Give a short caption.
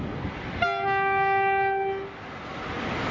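Horn of a Class 90 electric locomotive heading a Freightliner container train: a brief higher note.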